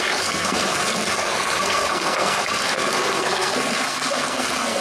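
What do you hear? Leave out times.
A 1963 Briggs toilet flushing. Fainter running water comes first.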